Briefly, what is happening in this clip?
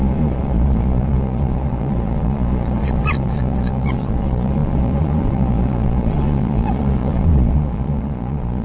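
Steady road and engine noise inside a moving car's cabin.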